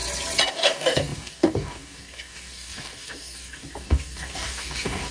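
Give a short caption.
Kitchen tap running into a sink, with a few sharp knocks and clatters of things handled under the stream.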